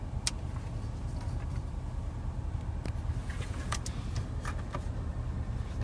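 A few faint plastic clicks and taps from the pop-out dashboard cup holders being handled and pushed shut, over a low steady rumble in the car's cabin.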